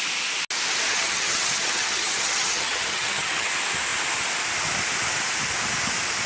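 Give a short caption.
Waterfall cascading down a rock face into a pool: a steady rush of falling water.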